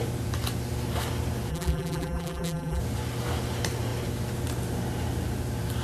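Tarot cards being handled and moved from the front of a small deck to the back: a sharp click about a third of half a second in, then faint scattered ticks and slides of card stock. A steady low hum runs underneath.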